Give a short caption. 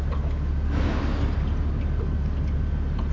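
Steady low machinery hum from a container ship and the wharf beside it.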